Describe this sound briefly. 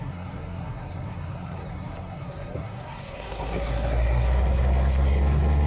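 Cessna 172 Skyhawk's four-cylinder Lycoming engine and propeller running steadily at low power.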